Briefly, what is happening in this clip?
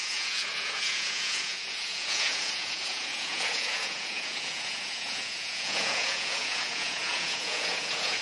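Water spraying from a hose nozzle onto a motorcycle, rinsing it off: a steady hiss of spray that swells and dips as the jet moves over the bodywork and engine.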